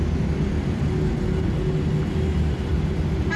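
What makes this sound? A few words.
traffic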